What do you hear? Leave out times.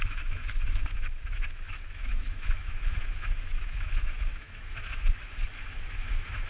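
Propain Tyee enduro mountain bike descending a leaf-strewn dirt trail: wind rumbling on the camera microphone, tyres rolling over leaves and dirt, and the bike rattling and clicking over bumps.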